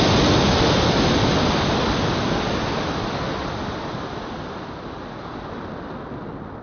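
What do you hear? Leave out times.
Air rushing over a rocket's onboard keychain camera as the rocket coasts upward after its fast-burning motor has burnt out.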